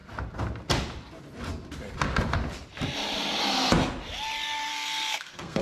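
Sheet-metal race-car body panels knock and clatter as they are handled. About two and a half seconds in, a cordless drill runs for a couple of seconds driving fasteners into a panel, with its motor whine held steady near the end.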